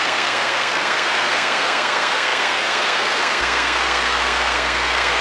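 Steady static hiss from a Galaxy CB radio's receiver between transmissions. A low steady hum comes in about three and a half seconds in.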